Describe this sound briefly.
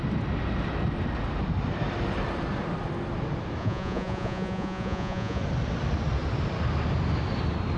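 Jet engines of an easyJet Airbus A320-family airliner on final approach and landing in a strong crosswind: a steady jet rumble.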